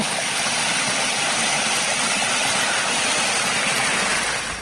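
Small woodland creek running over low rock ledges in little cascades: a steady rush of water, easing off near the end.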